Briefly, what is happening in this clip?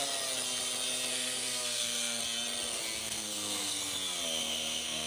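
Handheld electric cutting tool with a round disc running and cutting through the plastic inlet pipe of a livewell aerator pump housing.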